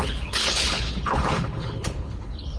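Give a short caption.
Small birds chirping and calling off and on over a low steady rumble.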